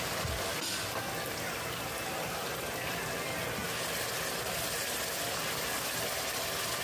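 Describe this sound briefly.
Buffalo wing sauce sizzling and bubbling steadily in a stainless steel wok as it is stirred with a spatula.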